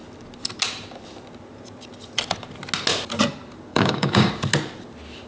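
Hands handling a Canon DSLR camera body: an irregular string of sharp clicks and short scrapes as the body, its buttons and its strap are handled.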